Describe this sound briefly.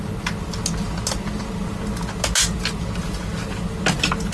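Scattered clicks and clacks of a chrome-plated plastic transforming robot toy being handled, its parts snapping and tabbing into place.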